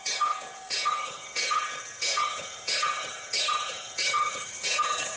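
Cuckoo clock cuckooing over and over without stopping, a sharp call about every two-thirds of a second with a ringing tone carrying between calls: the clock has a fault that keeps it cuckooing nonstop.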